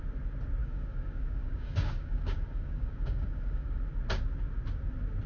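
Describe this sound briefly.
Steady low background hum with a few scattered knocks and clicks.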